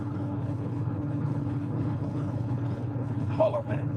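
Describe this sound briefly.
Steady engine and road drone inside a moving car's cabin.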